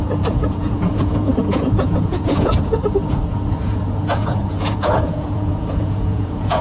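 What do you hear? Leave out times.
A few short animal calls, the first falling in pitch, over a steady low hum, with scattered clicks and knocks.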